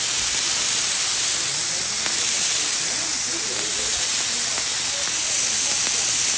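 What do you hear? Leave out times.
Two handheld paper-wrapped sparklers burning close to the microphone, giving a steady sizzling hiss of spraying sparks.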